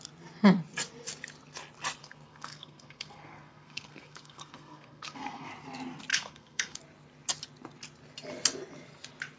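Close-up eating sounds from two people eating rice and fish curry by hand: chewing and mouth clicks, with fingers mixing rice on steel plates, over a faint steady hum. A short loud falling sound comes under a second in.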